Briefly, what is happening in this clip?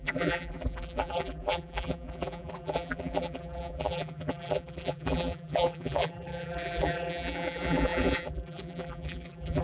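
A person eating cup instant ramen close to the microphone: several long noodle slurps among steady wet chewing and small mouth clicks.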